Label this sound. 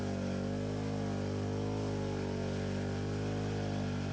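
ATV engine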